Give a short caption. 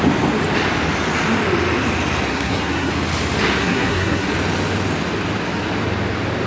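Building-site din: a steady low machine drone under a broad background noise, with a few sharp knocks and clanks.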